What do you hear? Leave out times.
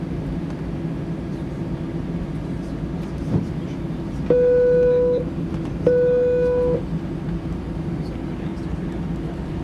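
Steady hum inside an Airbus A320 cabin as it taxis, its engines at idle.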